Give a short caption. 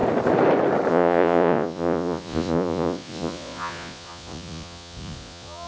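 Bulls bellowing repeatedly in low, drawn-out calls, stirred up by the lingering smell of offal on the ground.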